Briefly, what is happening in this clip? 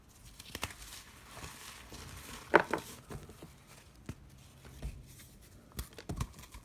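Hands crushing and crumbling dry reformed chalk blocks into pieces and powder: irregular crackling and crunching with sharper snaps now and then.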